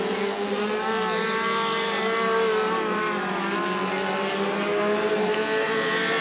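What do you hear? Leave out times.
A pack of small speedway race cars running together on a dirt oval, several engines revving and changing pitch at once.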